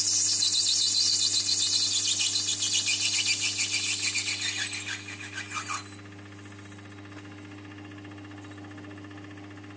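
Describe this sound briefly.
Parting-off tool on a capstan lathe cutting through the spinning stock.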